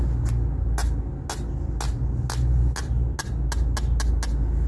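A series of short, sharp clicks, about two a second and quickening near the end, over a steady low wind rumble on the microphone.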